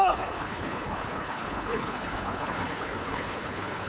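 Steady road traffic noise from passing cars, after the end of a loud shouted call right at the start.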